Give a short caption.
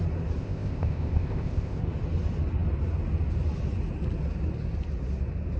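A moving express bus heard from inside the cabin: a steady low rumble of engine and road.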